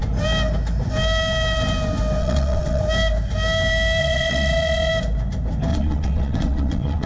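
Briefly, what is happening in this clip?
Crown 4-4-0 coal-fired live steam locomotive under way, a steady rumble with rapid clatter of wheels on the rails.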